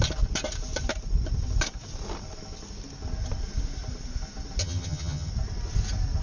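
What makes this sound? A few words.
pot stirring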